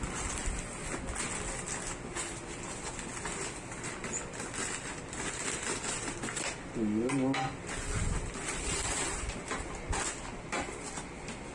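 Plastic packaging rustling and crinkling as a courier pouch and a bubble-wrapped parcel are handled and opened, with irregular light clicks and taps from the handling.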